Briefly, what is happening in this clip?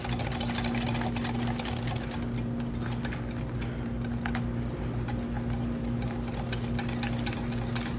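Wire whisk beating egg yolk and peanut oil in a glass bowl: a fast, steady clicking of the wires against the glass as the mayonnaise is emulsified by hand, with oil being drizzled in.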